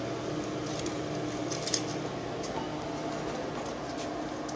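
Steady background hum with a few faint light clicks and rustles as the plastic Lego robot pieces are handled and set down on the floor.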